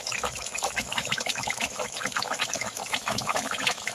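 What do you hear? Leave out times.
Fish curry boiling in a pot, a steady bubbling with many small pops.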